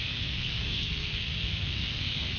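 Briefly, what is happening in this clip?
A large flock of roosting birds chattering overhead: a dense, continuous high-pitched din with no break, over a low rumble.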